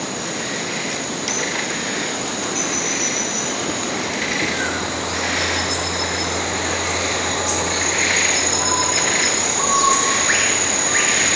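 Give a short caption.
Rainforest insects keep up a steady high-pitched trill.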